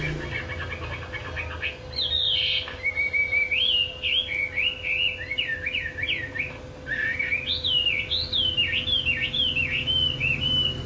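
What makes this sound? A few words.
songbird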